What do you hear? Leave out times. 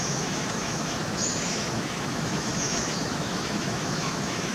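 Forest ambience.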